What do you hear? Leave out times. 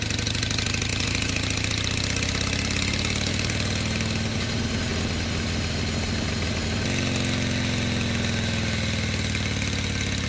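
Harley-Davidson Sportster's V-twin engine running while the bike is ridden, with wind rush on the microphone.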